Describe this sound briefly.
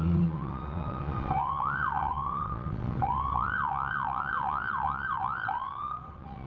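Sirens on passing fire department vehicles: a few single rising whoops.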